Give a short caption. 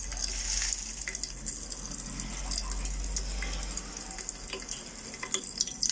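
Popping candy crackling and fizzing inside a glass bottle of soda, a dense patter of tiny pops throughout.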